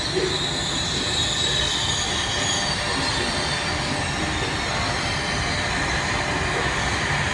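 Train running through a station: steady rumbling of wheels on rails, with a high wheel squeal over the first few seconds that fades away.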